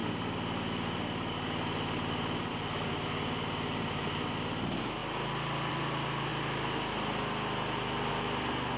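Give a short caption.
Briggs & Stratton Intek 20 hp V-twin engine on a garden tractor running steadily without surging, its carburettor freshly cleaned.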